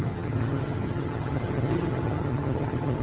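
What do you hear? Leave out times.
A steady, low mechanical hum from a running machine, with a constant wash of noise over it.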